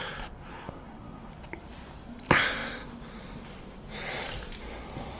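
A person breathing and sniffing close to the microphone, with one sharp sniff about two and a half seconds in and softer breaths after it.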